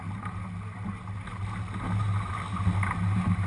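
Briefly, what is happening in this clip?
Water rushing along a Lightning sailboat's hull under sail, with wind buffeting the microphone as a steady low rumble.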